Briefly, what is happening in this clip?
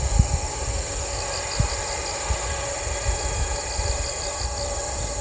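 A high chorus of insects chirping, with a pulsing rhythm.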